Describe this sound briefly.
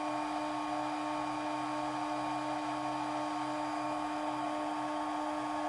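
Spindle of a DMC2 desktop CNC mill running steadily at about 18,000 RPM, a constant high whine with a lower hum beneath it.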